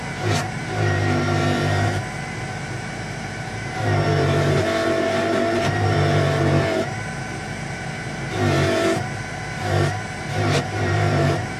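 Proxxon electric polisher running with a buffing wheel while a steel knife blade is pressed against it to buff it to a mirror finish. The motor's steady whine grows louder in repeated spells of a second or more as the blade is worked on the wheel.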